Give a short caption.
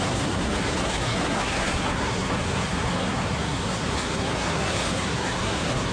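Steady rushing noise of wind and the flowing floodwater of the swollen Godavari river, with a low rumble.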